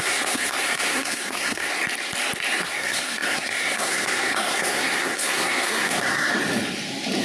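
Audience applauding with many irregular hand claps, thinning out in the last second or so.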